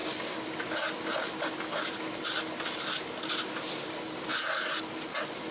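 Felt-tip marker writing on paper in quick, faint, short strokes, with one longer stroke near the end.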